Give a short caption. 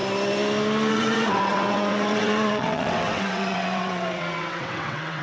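Ferrari SF71H Formula 1 car's 1.6-litre turbocharged hybrid V6 (Ferrari 062 EVO) running on track. The engine note climbs and drops repeatedly through quick gear changes.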